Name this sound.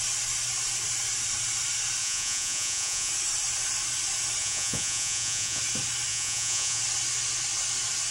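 steam locomotive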